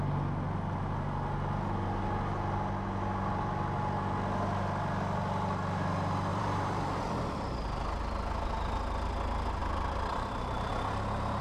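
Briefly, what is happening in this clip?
John Deere 5101E tractor's 4.5-litre PowerTech diesel engine running as the tractor is driven around. Its note steps up and down several times, and a faint high whine dips and rises as it passes.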